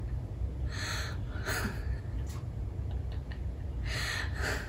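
A woman's short breathy exhalations and soft laughs, two pairs of quick puffs of breath, over a steady low hum.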